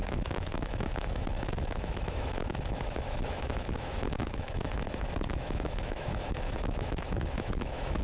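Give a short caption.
Porsche 914's air-cooled 2.0-litre flat-four engine running steadily as the car drives at road speed, picked up by a microphone behind the rear window. Wind noise and crackling static run over it throughout.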